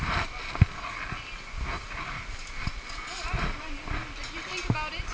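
Wind buffeting a camera microphone, with a sharp knock about half a second in and several duller thumps from the harness and body-worn camera being handled. Faint voices talk in the background.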